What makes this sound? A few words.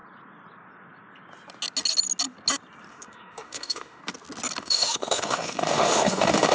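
bicycle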